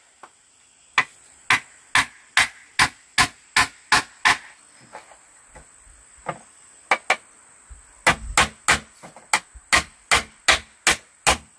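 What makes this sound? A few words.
hammer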